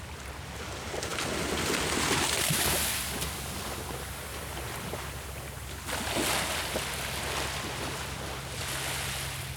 Brooklyn, NY, USA - Coney Island Creek Park
Coney Island Creek Park.
Zoom H4n